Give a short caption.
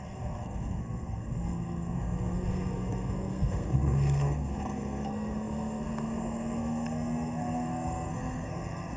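BMW Z3 2.8's straight-six engine under load, heard from inside the cabin.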